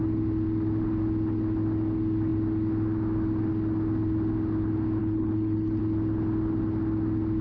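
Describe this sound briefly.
Ranger2400 RC plane's battery-powered electric motor and propeller in cruising flight, heard from the plane's onboard camera.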